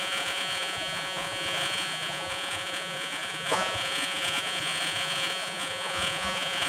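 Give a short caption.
Vacuum cleaner motor running steadily with a constant whine, broken by a few sharp knocks.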